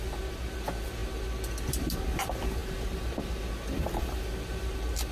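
Steady low hum in a truck cab, with a few short clicks and light handling noises scattered through it, mostly between about one and a half and two and a half seconds in and once near the end.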